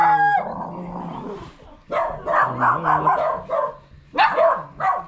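Puppies barking and whining, mixed with people's voices.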